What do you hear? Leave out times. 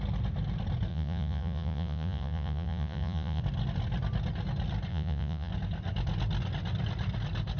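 Boat engines running steadily, a heavy continuous low rumble with no sudden changes.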